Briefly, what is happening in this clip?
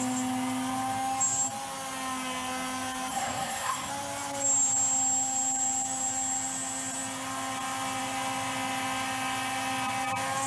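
CNC milling machine's spindle running while a 6 mm four-flute end mill cuts a full-width slot in an aluminium block at a reduced 0.75 mm depth per pass.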